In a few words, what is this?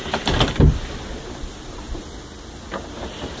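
door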